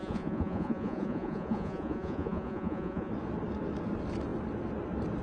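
Steady road and engine noise heard from inside a moving car's cabin, a constant low rumble with a few faint ticks.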